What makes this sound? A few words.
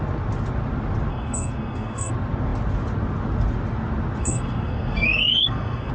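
songbird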